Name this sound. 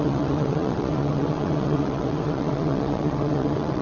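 hydraulic pump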